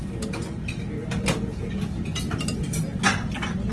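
Metal spoon clinking and scraping against a ceramic curry plate: several light, irregular clinks over a steady low background hum.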